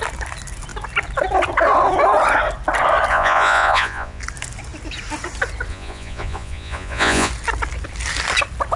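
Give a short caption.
Serama bantam chickens clucking around the feeding spot.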